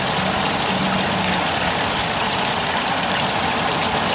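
Steady rush of rainwater running in a stream along a footpath, overflowing from a blocked drain after heavy rain.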